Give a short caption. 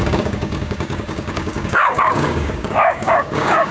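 1992 Honda CBR600 inline-four motorcycle engine idling through motorcycle mufflers, louder than normal from a header pipe leaking where it has lost a nut.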